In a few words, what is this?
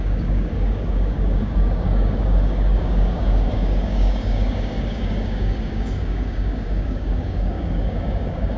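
train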